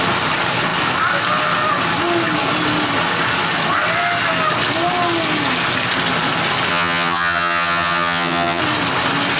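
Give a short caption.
Water running steadily into a bathtub, a constant rush at an even level throughout.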